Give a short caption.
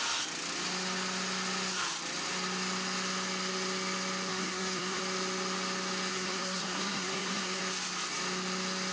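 Small petrol engine driving a grass chopper, running steadily at high speed.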